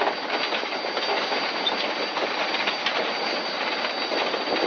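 Steam locomotive No. 699 running along the line, heard from on board: a steady rattle and clatter of wheels over the track, on a bouncy ride.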